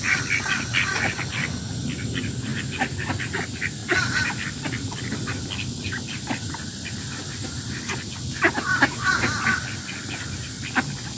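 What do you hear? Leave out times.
Ducks and Canada geese foraging on mulch after a feeding: many faint clicks and rustles from bills and feet.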